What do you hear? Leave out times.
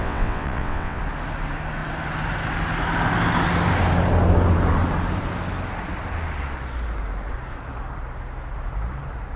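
Boeing 737-800's CFM56 jet engines running loud as the airliner rolls out along the runway after touchdown.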